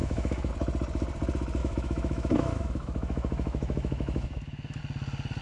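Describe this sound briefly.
Honda dirt bike engine running under way, its pitch rising and falling with the throttle, over wind and rattle.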